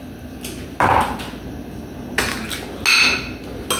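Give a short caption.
Metal spoon scraping and clinking against a soup bowl while eating, in irregular short strokes.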